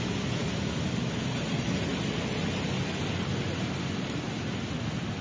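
Steady, even rushing noise of an open-air urban lakeside, with no distinct events in it.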